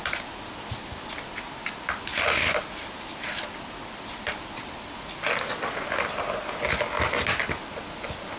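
A ball rattling and rolling in a Catit Design Senses Play Circuit plastic track toy as a cat bats at it: scattered light clicks, a short clatter about two and a half seconds in, then a run of knocks and rattles in the second half with one sharp knock near the end.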